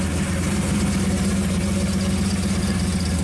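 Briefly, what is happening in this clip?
1955 Chevrolet Bel Air hot rod's side-exit exhaust running at a steady low, near-idle speed as the car rolls slowly past, with no revving.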